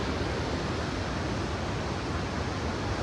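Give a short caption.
Harajiri Falls' waterfall rushing: a steady, even hiss of falling water that holds at one level throughout, with nothing else standing out.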